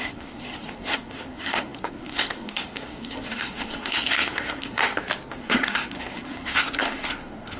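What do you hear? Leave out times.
Plastic blister packaging and its paper wrapping being cut and torn open by hand: sharp snaps and crinkling of plastic and paper in a quick, uneven run.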